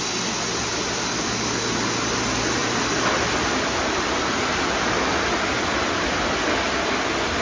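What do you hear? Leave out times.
Automatic car wash tunnel at work.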